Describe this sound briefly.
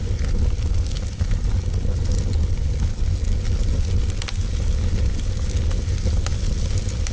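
Wood fire burning in an open hearth: a steady hiss and low rumble with scattered sharp crackles and pops.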